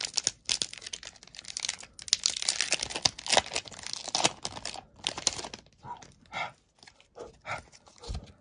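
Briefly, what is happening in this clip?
Foil wrapper of a Pokémon trading-card booster pack being torn open and crinkled by hand.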